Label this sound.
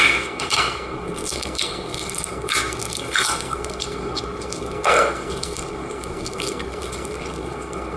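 slime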